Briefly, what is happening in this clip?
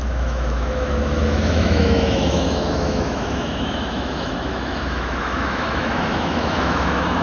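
Road traffic and the low engine rumble of a Volgabus-6271.G2 articulated city bus, running on compressed natural gas with a Yuchai YC6L280N-52 engine, as it draws up to the stop.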